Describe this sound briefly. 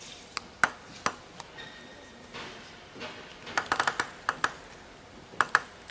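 Table tennis ball bouncing in a scattered series of sharp, light clicks.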